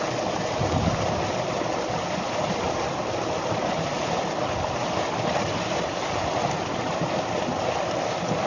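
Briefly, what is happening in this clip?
Tubewell outflow: a thick jet of water gushing steadily from a large pipe into a concrete tank, churning and splashing over a person sitting in it.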